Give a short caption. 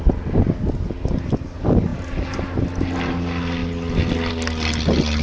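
A de Havilland Chipmunk vintage trainer flying overhead, its single propeller engine droning steadily.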